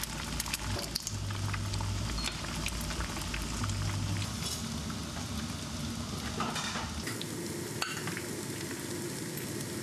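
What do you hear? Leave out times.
Fried rice sizzling in a pan as it is stir-fried, the spatula scraping and clicking against the pan.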